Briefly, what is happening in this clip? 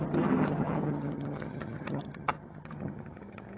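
Wind buffeting the microphone over the running noise of a Superpedestrian electric scooter on tarmac, with frequent short rattles and knocks as it rides over small bumps.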